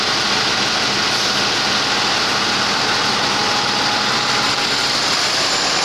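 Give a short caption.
Nova Bus LFS hybrid transit bus standing with its drivetrain running.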